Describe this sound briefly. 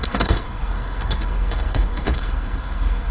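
Computer keyboard keys clicking in faint, irregular taps as a short line of text is typed.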